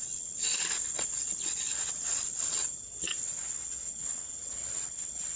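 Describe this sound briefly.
A steady high-pitched drone of insects, likely crickets, runs throughout.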